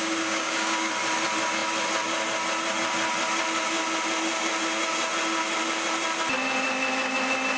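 Countertop blender motor running steadily, blending a smooth milky drink in its covered jug. About six and a half seconds in, its pitch drops a step and then holds steady again.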